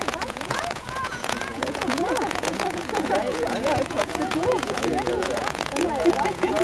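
Several distant voices calling and chattering over one another across a football pitch: girls' youth players and sideline spectators during play, with scattered faint clicks.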